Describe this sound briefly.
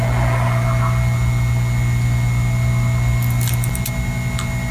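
Hot air rework station blowing steadily onto a circuit board to desolder a chip: a constant fan hum with a rush of air.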